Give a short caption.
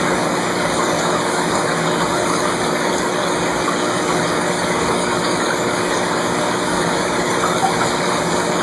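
Aquarium filter and pump running steadily, water rushing with a low steady hum.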